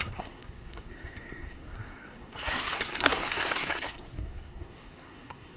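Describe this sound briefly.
Water splashing and pouring as a steel pot is dipped into a shallow stream and tipped out, rinsing raw chicken. There are four short splashes.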